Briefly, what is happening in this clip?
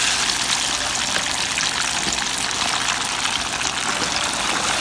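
Breaded tilapia strips deep-frying in hot oil in a small electric Fry Daddy deep fryer: a steady, quieter bubbling hiss.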